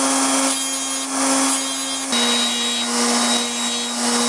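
A 6-inch bench grinder runs with a steady motor hum while a broadhead blade, held in a clamp-style holder, is drawn across its spinning paper sharpening wheel. This gives a swell of rasping grinding noise about once a second as each stroke is made.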